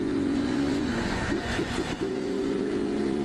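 Street motorcycle's engine running at steady, held revs under way, breaking off briefly about one and a half seconds in before settling back to a steady pitch, with wind noise from riding at speed.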